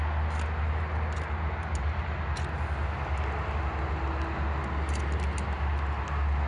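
Mussels sizzling on a charcoal grill, the juices still bubbling inside the shells, with scattered small crackles. A steady low rumble runs underneath.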